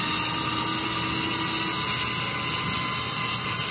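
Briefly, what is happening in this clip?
Model-railroad sound from an MRC Sound and Power 7000 power pack with momentum set: a mechanical whir with hiss whose pitch slowly rises as the power ramps up gradually.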